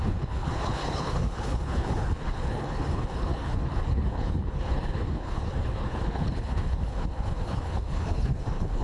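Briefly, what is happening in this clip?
Steady wind rushing over the microphone of a handlebar-mounted camera on a moving road bike, with street traffic of cars and motorbikes underneath.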